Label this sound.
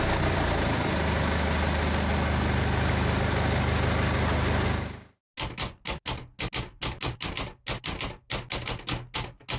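engine, typewriter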